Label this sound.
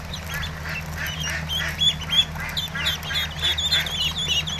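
duckling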